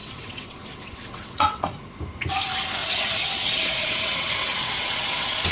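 A kitchen tap turned on about two and a half seconds in, water running steadily into a stainless-steel sink to rinse freshly boiled vegetables. Before it, a single sharp knock of pot or utensil; near the end, a brief rattle of metal.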